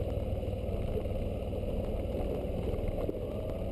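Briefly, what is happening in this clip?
Suzuki V-Strom 650's V-twin engine running steadily while riding a dirt trail, with no big rise or fall in revs.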